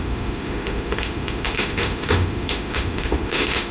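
Rigid plastic cage parts clicking as the door is bent back and its interlocking tabs snap into the front wall panel: a run of light, irregular clicks, the loudest one near the end.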